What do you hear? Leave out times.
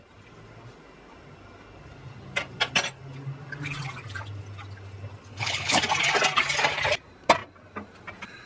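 Water sloshing and splashing as gloved hands stir raw potato slices soaking in a bowl of water, in several separate bouts.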